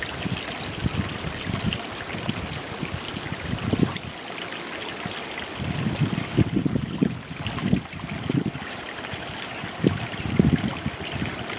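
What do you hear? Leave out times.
Shallow rocky creek trickling over stones in a steady wash of water sound.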